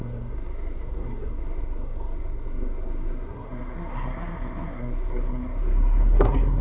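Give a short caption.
Car driving slowly on a paved road, heard from inside the cabin: a steady low engine and tyre rumble.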